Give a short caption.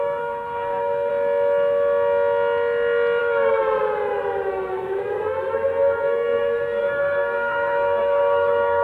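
Harland & Wolff shipyard siren sounding a loud, steady chord.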